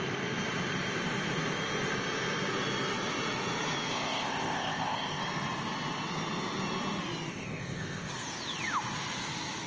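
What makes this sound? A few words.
tractor engine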